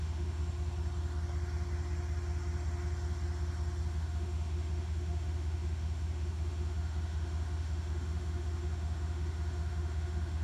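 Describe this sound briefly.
Amtrak P32AC-DM diesel locomotive's engine running steadily with a deep drone.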